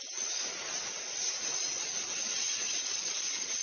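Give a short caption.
Container freight train rolling past close by.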